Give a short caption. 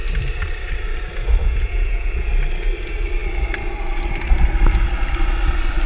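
Underwater sound through a camera housing: a steady low rumble of moving water with faint droning tones that drift slowly in pitch.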